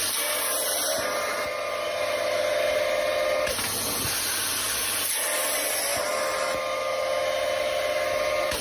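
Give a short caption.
Dyson canister vacuum cleaner running: a steady rushing hum with a whistling tone that shifts in pitch several times as the floor head is worked over the floor and a sheet of paper. A few short knocks come from the floor head and wand being handled.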